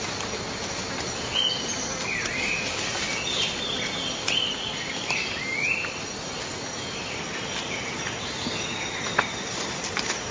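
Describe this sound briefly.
Tropical rainforest ambience: birds call over and over in short, falling chirps, over a steady, high drone of insects.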